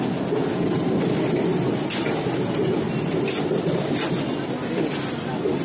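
Passenger train rolling out of the station, heard from inside the coach: a steady rumble of wheels on the track, with a few sharp clacks at uneven intervals as the wheels cross rail joints.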